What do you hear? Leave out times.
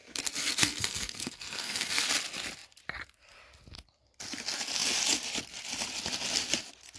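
Plastic and paper packaging crinkling as it is handled, in irregular rustling stretches with a few short pauses.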